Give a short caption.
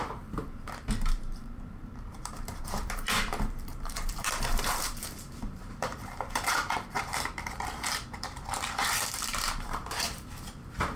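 Hands opening a box of baseball card packs: intermittent crinkling and tearing of the wrapping.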